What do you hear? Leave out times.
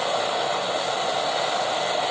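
Gas brazing torch (blow lamp) flame burning with a steady hiss while it heats a copper capillary joint on a refrigerator's filter drier.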